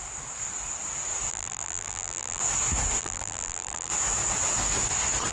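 A steady high-pitched insect trill, like a cricket, under faint rustling and a couple of light knocks from hanging plants being handled.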